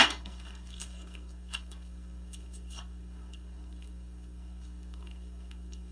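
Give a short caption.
Sheet of paper being folded and creased by hand on a cutting mat: sparse faint crinkles and clicks.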